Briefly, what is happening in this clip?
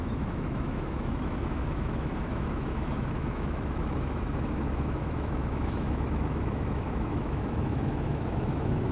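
Busy road traffic.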